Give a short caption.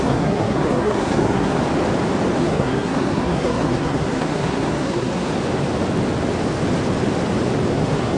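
Steady rushing noise with no distinct events, like surf or falling water.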